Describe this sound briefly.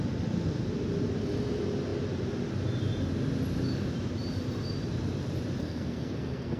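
Steady street traffic noise.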